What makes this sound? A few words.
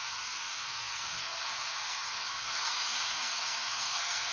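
hair dryer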